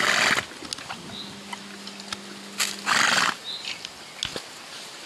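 A horse grazing close by: two loud breathy snorts, one about half a second in and one around three seconds in, with scattered sharp clicks of grass being torn and chewed.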